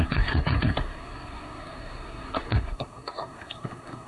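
Keystrokes on a computer keyboard: a quick run of clicks in the first second, then a few scattered key presses in the second half, as numbers and commas are typed.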